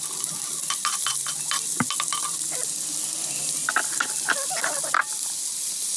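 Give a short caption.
Sliced onion, carrot and capsicum sizzling in a hot nonstick frying pan while a wooden spatula stirs them, scraping and knocking against the pan. There are scattered sharp taps.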